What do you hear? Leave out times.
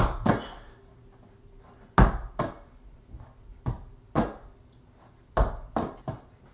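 About ten sharp knocks and thumps at irregular intervals, several in quick pairs.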